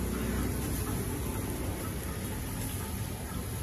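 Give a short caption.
Steady street din: a low rumble of passing traffic with an even, rain-like hiss over it.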